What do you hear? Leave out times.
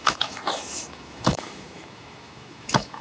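Garden hoe chopping into soil to dig a planting hole.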